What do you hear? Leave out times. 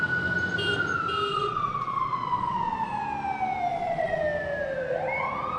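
Fire truck wail siren.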